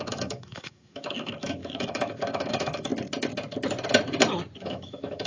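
Rapid clicking and rattling of metal parts as hands work inside a table saw's blade opening, with a short pause about a second in and a couple of sharper knocks near the end.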